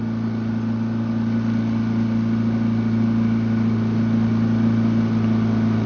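Small jon boat's motor running steadily under way, a low even hum that eases off slightly near the end.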